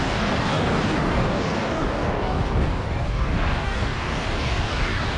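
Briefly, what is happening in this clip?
Wind buffeting the microphone over surf washing across the rocks, a steady loud rush.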